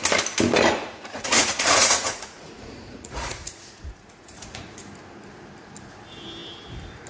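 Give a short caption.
Stainless steel ladles, spatulas and spoons clattering and clinking as a hand rummages through a cutlery drawer.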